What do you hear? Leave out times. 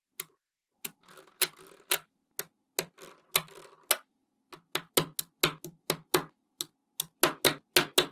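Small magnetic balls clicking and snapping together in quick runs of sharp clicks as they are pieced into a model. Softer rattling stretches fall between the runs.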